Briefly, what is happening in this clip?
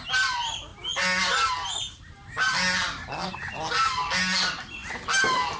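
Domestic geese honking again and again, many loud calls in quick succession, some overlapping, amid a mixed flock of chickens and ducks.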